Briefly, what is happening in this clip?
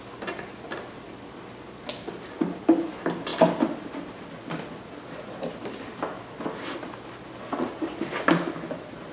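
Plastic Chevy Cavalier headlight assembly handled and turned over in the hands: scattered light clicks, taps and scrapes of hard plastic, with a few louder knocks.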